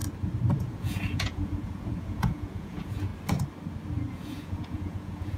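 A few scattered, faint clicks on a laptop's keyboard or touchpad, about five in all, the loudest about three seconds in, over near silence.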